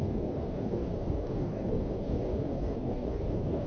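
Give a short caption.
Steady, dull rushing noise, strongest in the low range and unchanging throughout. It is the masking sound of a subliminal track, laid over quiet affirmations.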